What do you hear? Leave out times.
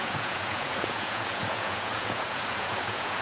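Steady, even rushing outdoor ambience with no distinct events, only a few faint ticks.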